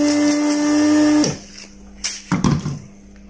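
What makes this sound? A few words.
desoldering pump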